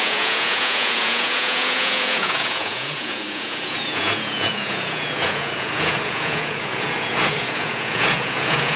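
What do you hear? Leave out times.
Turbocharged diesel engine of a Case IH pulling tractor running flat out under load as it drags the sled, with a steady high whine over the engine note.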